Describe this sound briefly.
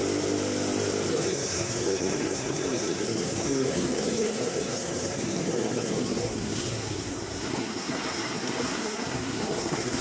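Motorcycle engine running steadily as the bike circles the wall of death, with a steady hiss over it.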